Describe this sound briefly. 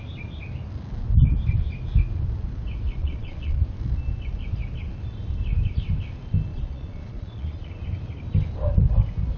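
A small bird chirping.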